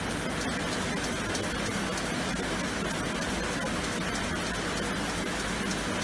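Sleeve applicator and shrink tunnel running on a line of 500 ml beer cans: a steady, dense rushing noise with a rapid, irregular patter of faint clicks.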